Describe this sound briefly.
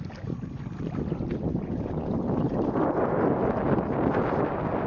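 Wind on the microphone and water rushing past a Hobie sailing trimaran under full sail.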